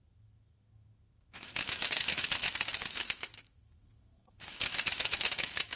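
A 3D-printed split-flap display's plastic flaps snapping over one after another in fast runs of clicks as its 28BYJ-48 stepper motors turn the flap drums. There are two runs, one of about two seconds starting one and a half seconds in, and one of about a second and a half near the end.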